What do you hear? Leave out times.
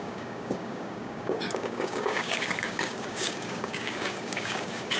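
Hands pressing and firming potting soil around a plant in a plastic pot: scattered scratchy rustles of soil and soft knocks against the pot.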